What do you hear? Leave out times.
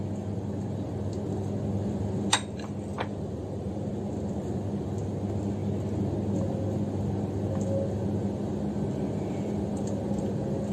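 A metal spoon clinks now and then against a ceramic bowl, in a few short clusters, as minced filling is scooped out and pressed into hollowed melon rings. A steady low hum runs underneath.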